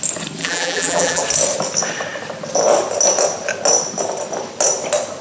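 Rustling and crinkling of toys and packaging being handled in a cardboard box, in scattered short bursts.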